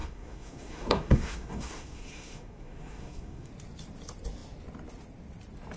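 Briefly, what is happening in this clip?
Hands working a sheet of puff pastry on a floured wooden board: soft rubbing and a few light handling sounds as the dough is folded and pressed.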